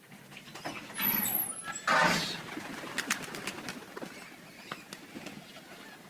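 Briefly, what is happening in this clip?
Pigeons' wings flapping and whooshing in flight.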